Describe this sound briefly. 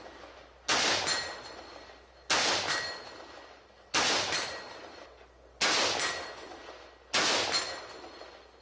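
Sharps Bros. Livewire AR-15 chambered in 224 Valkyrie fired semi-automatically from the bench.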